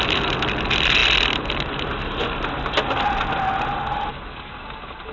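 Loud, distorted road and engine noise from inside a moving car, picked up by a dashcam microphone, with a sharp crash about two and a half seconds in as vehicles collide.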